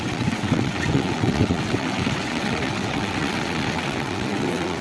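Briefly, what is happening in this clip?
Steady rush of fast, muddy floodwater pouring across a road in heavy rain, with wind buffeting the microphone.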